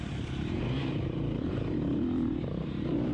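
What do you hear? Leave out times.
2013 KTM 250 XC-F single-cylinder four-stroke dirt bike engine running hard, its pitch rising and falling with the throttle.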